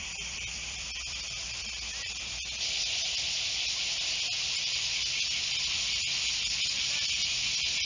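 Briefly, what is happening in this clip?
Insects buzzing.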